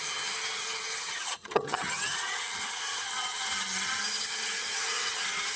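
Hikoki circular saw cutting across a bundle of 47 mm square tanalised timber lengths, the blade running steadily through the wood. The sound breaks off briefly about one and a half seconds in, then the saw runs up again and carries on cutting.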